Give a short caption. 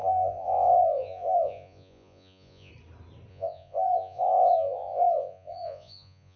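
Spotted dove (tekukur) cooing.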